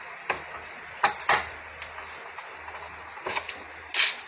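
About half a dozen sharp, irregular clicks and taps of plastic parts and cables being handled in an opened patient monitor's case; the loudest come about one and a half seconds in and about four seconds in.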